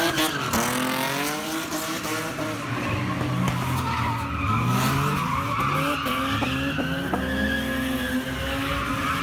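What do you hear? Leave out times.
Drifting cars with engines revving hard, their pitch rising and falling again and again, while the tyres squeal and skid through long slides.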